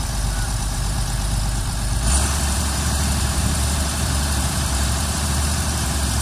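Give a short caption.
Caterpillar tracked excavator's diesel engine running steadily.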